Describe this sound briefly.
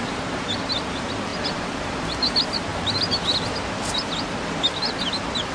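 Day-old chicks peeping.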